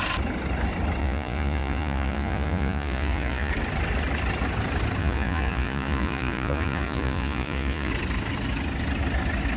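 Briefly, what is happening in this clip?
Kia Bongo III 1.2-ton truck's engine idling steadily.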